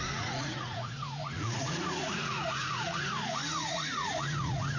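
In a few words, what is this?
car and siren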